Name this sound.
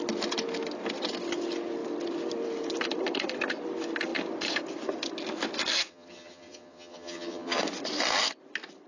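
cordless drill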